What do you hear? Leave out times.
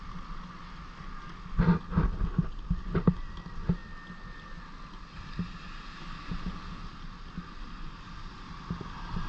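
Wind buffeting the microphone outdoors: irregular low rumble over a steady hiss.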